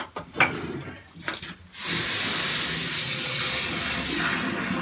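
A few knocks and clatters, then about two seconds in a steady rush of running water begins and stops shortly before the end.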